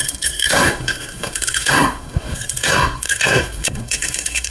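Porcelain pieces clinking and knocking together: an irregular string of sharp clinks, several of them ringing briefly.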